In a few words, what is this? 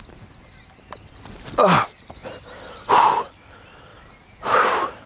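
breathing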